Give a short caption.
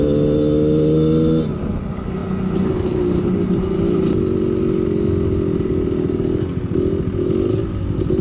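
Trail motorcycle engine running under load off-road.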